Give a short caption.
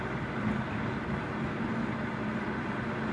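Compact tractor's engine running steadily under load while its rear-mounted mower cuts tall grass and brush, with a constant hum and no changes in speed.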